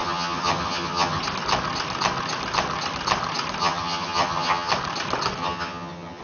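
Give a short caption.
Lego Technic pneumatic engine running.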